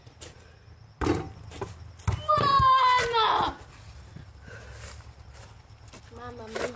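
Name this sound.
basketball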